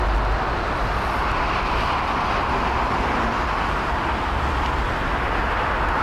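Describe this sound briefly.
Boeing 777 airliner's twin jet engines during landing: a steady rushing jet noise as it flares, touches down and rolls out along the runway.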